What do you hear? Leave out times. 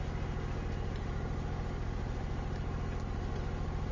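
Zetor 5011 tractor's three-cylinder diesel engine running steadily under load, pulling a two-furrow plough.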